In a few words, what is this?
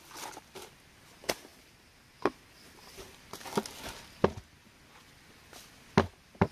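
hand saw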